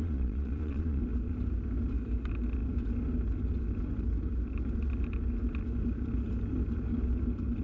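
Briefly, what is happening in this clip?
Steady, loud low rumble of wind buffeting and road noise on an action camera mounted low on a vehicle moving along a road, with a steady low hum underneath.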